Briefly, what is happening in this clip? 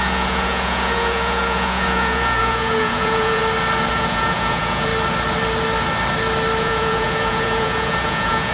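A portable 3-axis milling machine's spindle runs with a steady whine while its cutter mills a steel plate.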